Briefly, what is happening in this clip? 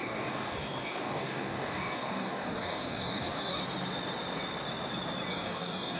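Diesel-hauled bilevel commuter trains passing on a busy main line. First comes the rumble and wheel clatter of one train's cars going by.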